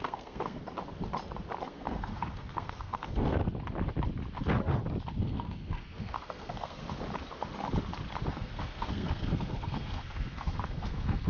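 Hooves of several ponies clip-clopping on a tarmac road, a continuous uneven run of hoofbeats.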